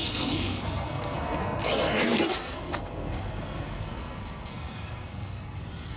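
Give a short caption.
A car driving past along the street.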